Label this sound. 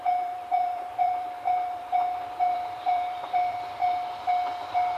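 freight train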